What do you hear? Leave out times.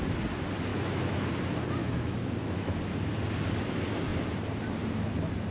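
Small waves breaking and washing up a sandy beach.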